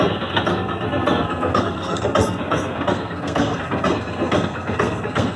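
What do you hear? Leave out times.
Auto-rickshaw engine running, heard from inside its open cabin.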